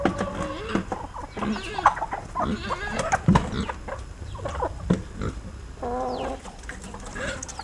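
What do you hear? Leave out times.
A flock of domestic chickens clucking and squawking as they crowd in to be fed.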